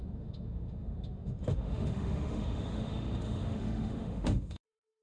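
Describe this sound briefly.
Parked car with its engine idling, heard from inside the cabin.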